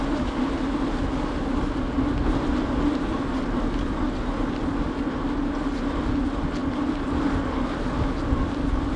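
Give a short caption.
Bicycle rolling steadily along pavement: a constant tyre hum over a low rumble, without a break.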